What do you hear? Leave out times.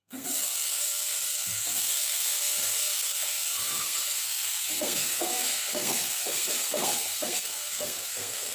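Sausage, chicken and mushroom pieces sizzling in hot oil in a nonstick kadai, stirred with a wooden spatula in repeated strokes.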